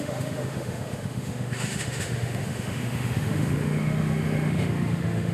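An engine running, building in level and loudest in the last two seconds, under the chatter of onlookers' voices.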